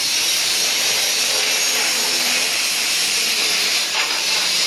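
Steady hiss of DC TIG welding on thick stainless steel, even throughout, with a few faint clicks about four seconds in.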